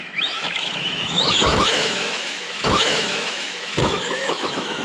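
Arrma Big Rock RC monster truck driven hard: its electric motor whines up in pitch under throttle over a loud rush of drivetrain and tyre noise, with three sharp knocks about a second apart as the truck bounces or hits something.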